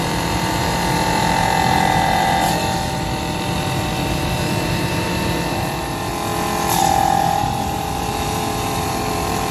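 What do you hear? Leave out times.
CNC wood lathe running and turning a spinning wooden spindle blank, a steady high whine that dips and shifts briefly a few times.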